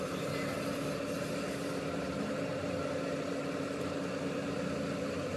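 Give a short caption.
Machinery running steadily, its hum changing abruptly several times.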